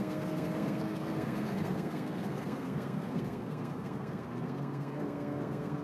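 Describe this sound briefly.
BMW E46 M3's straight-six engine under hard acceleration, heard from inside the cabin.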